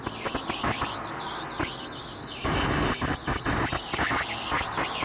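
Road and engine noise inside a car at highway speed: a steady low drone, broken by many short, irregular bursts of noise on the microphone, with a denser patch of noise about two and a half seconds in.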